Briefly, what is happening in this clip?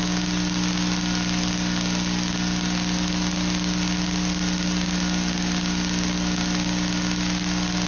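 Steady electrical hum with two strong low tones, under an even hiss, unchanging throughout.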